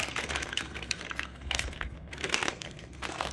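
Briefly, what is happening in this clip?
Plastic packaging crinkling and rustling, with scattered small clicks and knocks from gear being handled.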